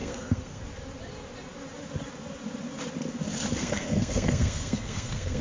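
Honey bees from a wild colony in a tree hollow buzzing steadily, with a few faint knocks.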